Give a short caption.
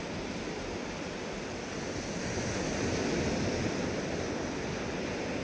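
Small waves breaking and washing up a sandy beach as the tide comes in.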